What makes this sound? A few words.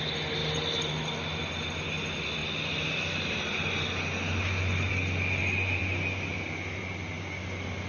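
truck engine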